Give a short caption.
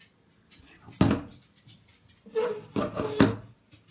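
Handling knocks and rubs from a small quadcopter frame being picked up and turned over by hand.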